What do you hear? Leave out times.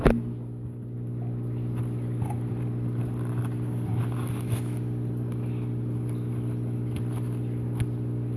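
Scattered rustling and scraping as a cloth snake bag and paper towels are handled.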